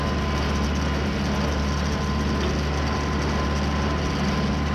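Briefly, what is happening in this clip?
Massey Ferguson compact tractor engine running steadily under way.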